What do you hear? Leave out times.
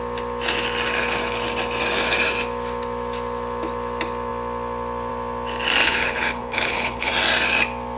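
Stihl 2-in-1 Easy File rasping across chainsaw chain cutters, filing each tooth and its depth gauge together.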